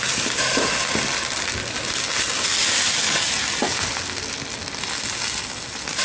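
Bacon-wrapped moink balls sizzling steadily on the hot rack of an open COBB grill, a hiss of rendering bacon fat with a few small clicks.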